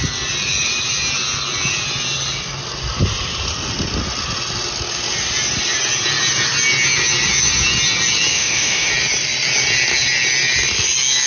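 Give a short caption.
Handheld grinder working steel on a large truck wheel rim: a continuous scraping hiss with a high whine.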